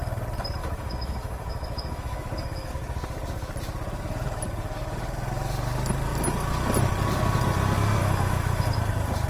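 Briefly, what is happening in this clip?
Suzuki GS 150 SE's single-cylinder four-stroke engine running under way.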